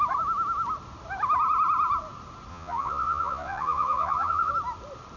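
Common loons giving tremolo calls: rapid wavering quavers in several overlapping bursts, then a few softer, lower notes about four and a half seconds in.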